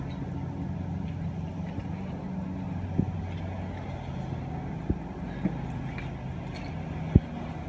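A steady low mechanical hum, with a few light sharp clicks and knocks from the metal rope-rescue hardware (pulleys, carabiners, ascender) as the haul system's pulleys are reset; the loudest knock comes near the end.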